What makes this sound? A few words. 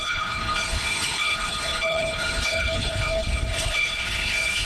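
steam locomotive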